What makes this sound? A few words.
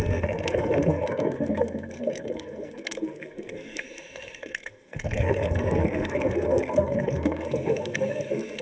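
scuba bubbles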